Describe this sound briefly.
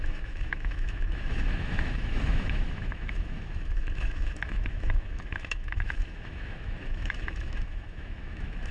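Mountain bike rolling fast down a loose gravel track: tyres crunching over stones, with many sharp rattles and knocks from the bike as it hits rocks, over a steady high buzz and a low wind rumble on the microphone.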